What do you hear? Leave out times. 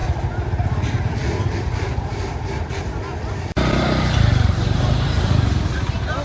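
Outdoor market ambience: people talking in the background and motorbikes running, over a steady low rumble.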